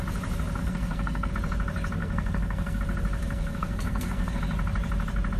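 Cabin noise of an MTrZ-6223 trolleybus: its onboard machinery running with a fast, even pulsing over a low rumble and a steady hum.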